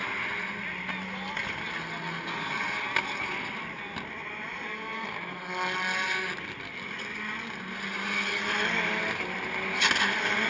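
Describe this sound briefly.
Rallycross race car engines running hard on the track, their pitch climbing and dropping again and again with acceleration and gear changes.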